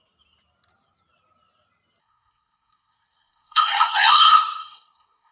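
Male green junglefowl crowing once, a short call of about a second, about three and a half seconds in.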